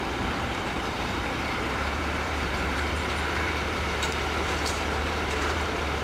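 Diesel engine of a small rail draisine running at low revs, a steady low hum that grows a little stronger about one and a half seconds in, with a couple of faint clicks near the middle.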